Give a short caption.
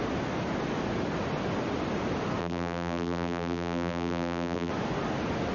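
Steady, even rushing noise of the pink-noise kind, unchanging and without swells: the masking noise track of a subliminal audio.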